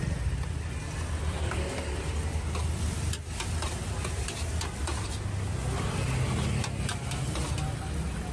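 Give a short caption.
Metal spatula scraping and clicking against a large steel wok as noodles are stir-fried and scooped out, with frying sizzle, over a steady low rumble.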